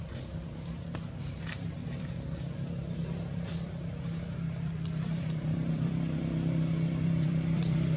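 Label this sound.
vehicle engine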